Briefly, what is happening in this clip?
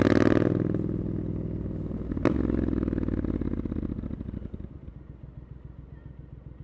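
Triumph Scrambler 900's parallel-twin engine through an Arrow aftermarket exhaust, heard from the rider's seat.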